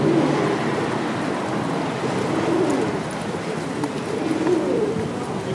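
Feral city pigeons (Columba livia domestica) cooing, a series of low, repeated coos.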